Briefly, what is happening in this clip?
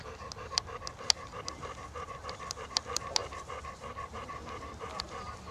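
Quick, rhythmic panting close to the microphone.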